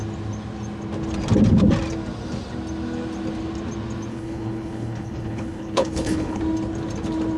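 A truck-mounted timber crane runs with a steady hum while its grapple sets a bundle of wooden ground mats down onto a stack. The timbers clatter together loudly about one and a half seconds in. Later a single sharp knock comes as the grapple meets the next load of timber.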